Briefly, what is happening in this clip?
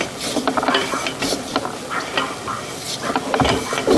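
Sewer inspection camera's push cable and reel being worked to move the camera head along the line.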